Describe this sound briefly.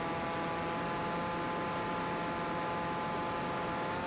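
Electric motor and propeller of a one-metre FPV flying wing in flight, heard from its onboard camera: a loud, steady whine over rushing air noise.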